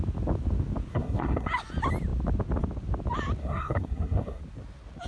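Strong wind buffeting the phone's microphone in a blizzard, a continuous heavy rumble. Two short high, wavering vocal cries cut through it, about one and a half seconds in and again about three and a half seconds in.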